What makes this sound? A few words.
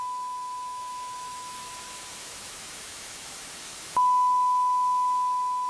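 test tone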